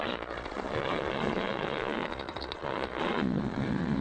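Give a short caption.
Helicopter engine and rotor noise as it flies past.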